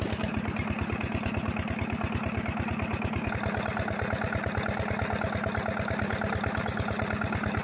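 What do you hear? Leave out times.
Petter 12 hp diesel engine running steadily with a rapid, even beat, driving a tube-well water pump by a flat belt.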